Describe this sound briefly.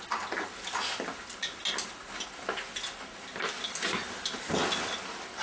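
A man's footsteps on an indoor floor: a run of light, irregular knocks and clicks.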